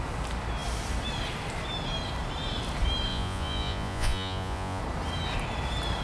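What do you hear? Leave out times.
Birds calling with short, high chirps in runs of several notes, over a steady outdoor background rumble.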